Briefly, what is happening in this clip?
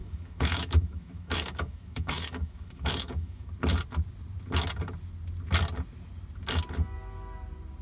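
A 7/16 socket ratchet clicking as its handle is swung back and forth to tighten a nut on a bolt.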